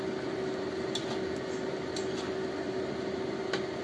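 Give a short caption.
A metal spoon stirs bamboo shoots and coconut milk in a wok, giving wet squelching and scattered light clinks of the spoon against the pan, over a steady hum.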